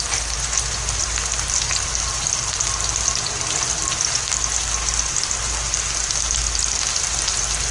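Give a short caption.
Chopped onion and garlic sizzling in oil in a wok on fairly high heat, a steady sizzle with fine crackles as they cook down toward soft and brown.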